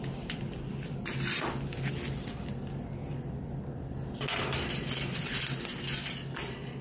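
Clicks and scrapes from a green-winged macaw clambering about its metal cage: one louder scrape about a second in, then a quick cluster of clicks and knocks from about four to six seconds in.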